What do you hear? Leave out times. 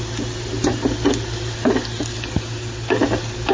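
Wooden spatula stirring and scraping chopped garlic as it fries in oil in a pot, over a steady sizzle.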